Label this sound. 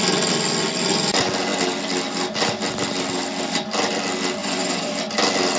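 wood lathe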